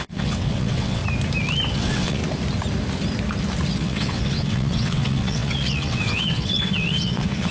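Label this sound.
rain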